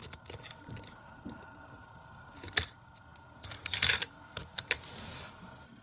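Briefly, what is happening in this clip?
Irregular clicks and clatter of a Hot Wheels die-cast car and the plastic parts of a Power Lift Garage playset being handled.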